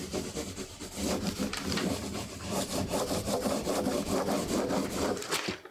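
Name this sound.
printing brush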